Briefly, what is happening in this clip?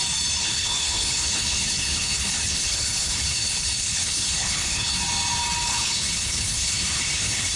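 Freight cars (boxcars and covered hoppers) rolling past on steel rails, a steady rumble of wheels on track.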